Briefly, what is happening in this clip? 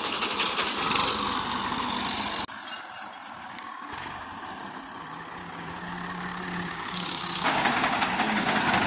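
Massey Ferguson 240 tractor's three-cylinder diesel engine running as the tractor drives a front-mounted reaper through standing wheat.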